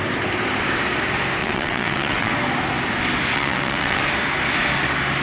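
Steady background hum of distant road traffic, an even low rumble and hiss with no distinct events.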